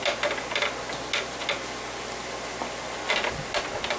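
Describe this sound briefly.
Small hex driver working tiny screws out of a model helicopter's tail cover: faint, irregular clicks and taps of metal tool on screw and fiberglass body.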